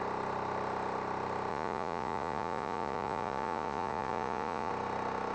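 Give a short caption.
Makita 40V XGT 2-gallon Quiet Series cordless air compressor (AC001G) running steadily with a low hum.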